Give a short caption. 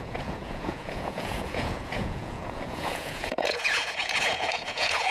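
Wind buffeting a helmet-mounted camera's microphone as a paraglider lands and the canopy comes down.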